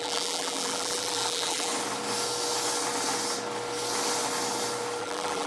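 Drill press running with a steady hum while 200-grit sandpaper is held against the O-ring slot of a spinning cast fiberglass-resin piston, making a loud sanding hiss. The hiss starts just after the beginning and eases briefly twice.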